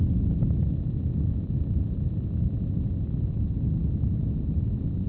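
Helicopter heard from inside its cabin: a steady, deep rumble of rotor and engine noise.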